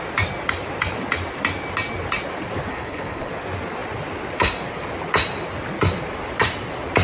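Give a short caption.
Tent stakes hammered in with a mallet.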